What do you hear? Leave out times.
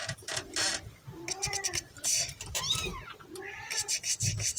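Very young kittens mewing: a few short calls that rise and fall in pitch, among quick scratchy rustling.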